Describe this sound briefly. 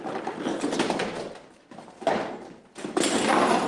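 Many wooden and metal chairs being lifted, dragged and knocked against each other on a stage floor: a dense clatter of scrapes and bangs that swells and eases in waves, with footsteps among them.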